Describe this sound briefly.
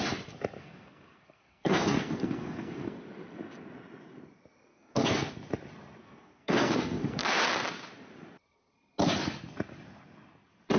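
Consumer artillery shells from a six-shell reloadable kit bursting in the air.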